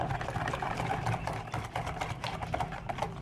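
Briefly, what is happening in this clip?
Gram flour being worked by hand into buttermilk in a plastic bowl to break up its lumps.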